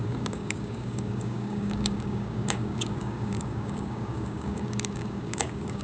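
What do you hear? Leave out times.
Small, sharp, irregular clicks of a Phillips precision screwdriver working the small screws that hold a laptop motherboard, the tip ticking in the screw heads as it turns. A steady low hum runs underneath.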